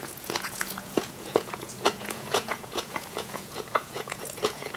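A person chewing a crisp mouthful of fresh cucumber, in faint irregular crunches a few times a second.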